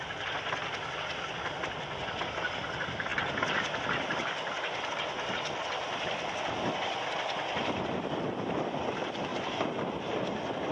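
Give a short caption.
Narrow-gauge steam locomotive hauling passenger coaches past, with steam and wheels on the rails.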